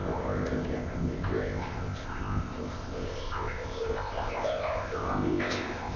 Eufrazijeva ulica, Poreč, Croatia - quiet street shop
sounds of old clock and wooden furniture, making streets hum softer
20 July 2013